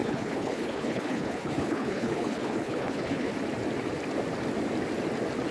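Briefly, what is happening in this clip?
Running water rushing steadily, like a stream.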